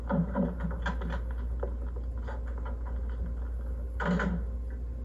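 Footsteps and scattered light knocks in a small room, with one louder knock a little before the end, over a steady low hum.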